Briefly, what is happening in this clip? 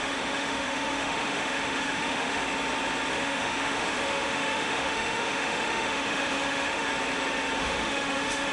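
Citizen A32VII Swiss-type CNC lathe machining a metal part under flood cutting oil: a steady machine whine over constant hiss.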